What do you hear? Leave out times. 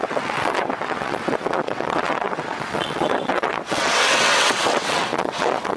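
Wind buffeting the microphone: a ragged, gusty rushing noise.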